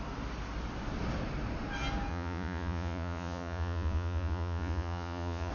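Traffic on a wet road in rain: a steady low rumble with tyre and rain hiss, swelling about three and a half to four and a half seconds in as a vehicle goes by.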